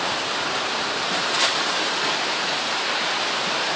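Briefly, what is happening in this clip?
Storm surf on the Mediterranean breaking against a harbour breakwater, mixed with strong wind: a steady rush of noise with no distinct single crashes.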